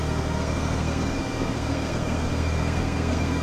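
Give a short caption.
Scania DSC9 straight-six diesel engine of a 2001 Scania OmniCity articulated city bus running.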